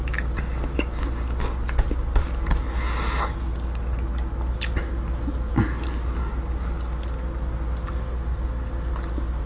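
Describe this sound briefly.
A person chewing a mouthful of peanut butter and jam sandwich close to the microphone, with irregular small mouth clicks. A steady low hum runs underneath.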